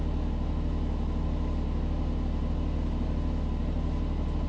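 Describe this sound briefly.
Steady low mechanical hum of a running motor or fan, several held tones with no change in pitch or level. A few faint, brief rustles of a hairbrush drawn through wet hair sit on top of it.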